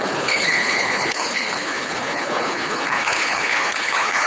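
Badminton rally: a few sharp racket-on-shuttlecock hits and a brief shoe squeak on the court floor over a steady hubbub of spectators, which swells near the end.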